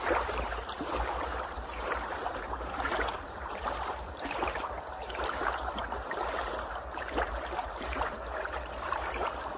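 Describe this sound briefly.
Small waves lapping and washing onto a sandy lake shore, an irregular splashing wash.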